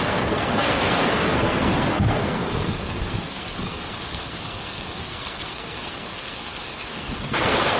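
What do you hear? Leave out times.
Thunderstorm.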